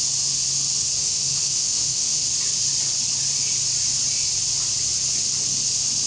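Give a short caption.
Steady insect chorus, an even high-pitched buzz that holds without a break, with a faint low hum underneath.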